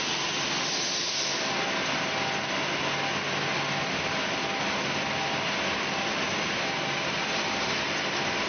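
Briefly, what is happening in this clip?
CNC railway wheelset lathe running: a steady machine hum with several held tones over a hiss.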